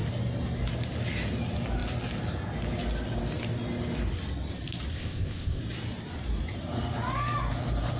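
Outdoor ambience: a steady, high-pitched insect drone under a low rumble, with a short bird call about seven seconds in.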